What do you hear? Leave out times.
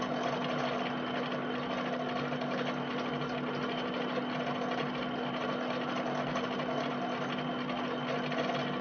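HP 7585B pen plotter drawing a field of dots: the pen tapping down onto the paper in a rapid, steady stream while the carriage and paper-drive motors hum.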